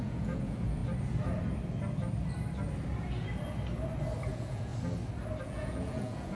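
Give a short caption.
Steady low rumble of road traffic and station ambience, with faint voices of people around.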